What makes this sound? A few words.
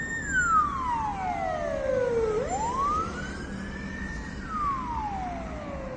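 ambulance siren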